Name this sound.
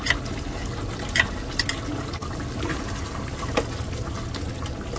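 stirring pan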